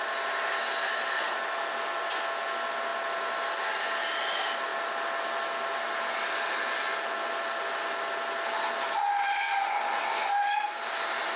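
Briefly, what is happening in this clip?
An electric shop machine is switched on abruptly and runs steadily, with a whine over a rush of air.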